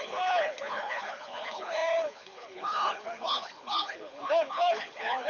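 Several people talking at once: indistinct chatter with overlapping voices.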